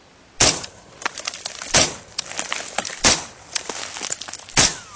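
Suppressed 5.56 rifle firing four single shots of 55-grain ammunition, spaced about a second and a half apart.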